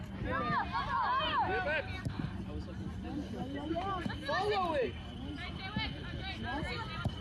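Distant shouts and calls of players and onlookers at an outdoor soccer game, coming and going in short bursts, with two sharp knocks about two and seven seconds in.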